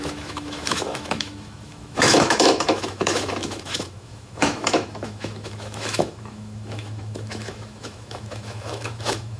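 Firearms being lifted out of a cut foam case insert and handled: scattered knocks and rustles, the loudest about two seconds in, over a low steady hum.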